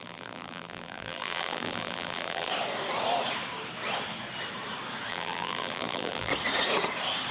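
Mega-class radio-controlled monster trucks racing side by side. About a second in, their motors start up with a dense whirring rush, and the motor whine rises and falls as they run down the track.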